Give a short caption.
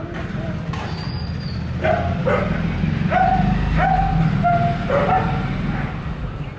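A dog barking repeatedly in short, high yaps.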